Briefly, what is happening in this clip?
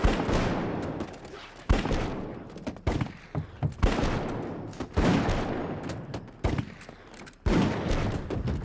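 Heavy gunfire: many shots in quick succession, coming in dense volleys with echoing tails. A woman screams at times between the shots.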